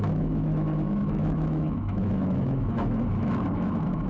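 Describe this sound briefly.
Demolition derby car's engine running loud and revving up and down, heard from inside the stripped cabin, with several sharp bangs of collisions.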